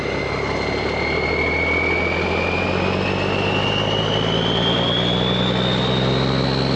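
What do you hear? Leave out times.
Heavy diesel farm vehicle running under a steady engine drone, with a whine that climbs smoothly and steadily in pitch while the whole sound grows gradually louder.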